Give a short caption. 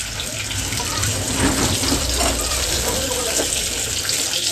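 Boiled eggs sizzling in a little hot oil in a small frying pan, a steady hiss, while a metal spoon turns them with light scraping clicks. They are nearly browned.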